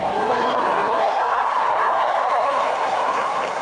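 Large convention-hall audience cheering, many high voices overlapping, with clapping underneath. It swells about half a second in and eases off near the end.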